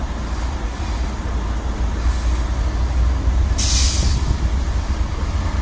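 Distant freight train rumbling steadily as it moves, with a short hiss of air, like an air brake venting, about three and a half seconds in.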